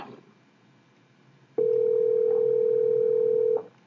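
Telephone ringback tone on a VoIP call: one steady ring about two seconds long, starting about two seconds in.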